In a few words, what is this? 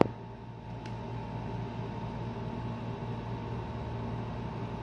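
room hum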